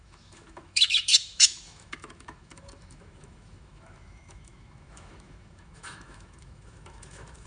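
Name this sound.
parrot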